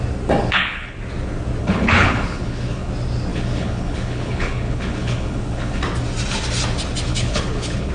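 Pool shot: the cue tip strikes the cue ball and it clacks sharply into an object ball about half a second in, then about a second and a half later the object ball drops into a pocket with a duller knock. A run of light clicks follows near the end.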